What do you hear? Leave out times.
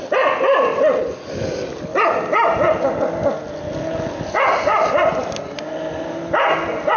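Stray puppies yelping and whining.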